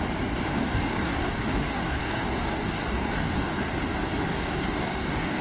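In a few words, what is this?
waterfall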